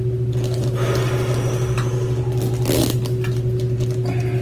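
Clear plastic packaging crinkling and rustling as it is handled and opened by hand, with one sharper crackle about two and a half seconds in, over a steady low hum.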